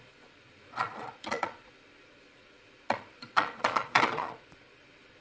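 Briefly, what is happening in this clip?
Small plastic toy figures and dollhouse furniture knocking and clattering against the plastic dollhouse as they are moved about.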